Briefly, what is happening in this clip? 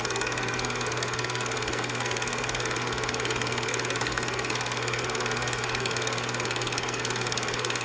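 Film projector running: a steady motor hum and whir that stays the same across the picture's cuts.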